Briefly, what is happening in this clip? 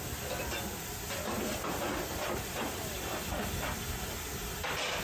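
Steam hissing steadily from a standing Bulleid West Country class Pacific.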